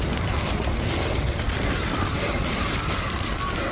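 Footsteps of someone walking, with light crackling clicks over a steady outdoor background hiss.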